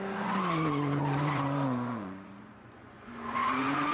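BMW car being driven hard with its tyres squealing and skidding. The engine note holds, drops away about two seconds in, then swells again and climbs about a second later.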